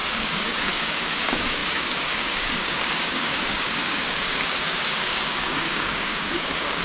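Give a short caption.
Waterfall rushing: a steady, even hiss of falling water, with a few soft knocks.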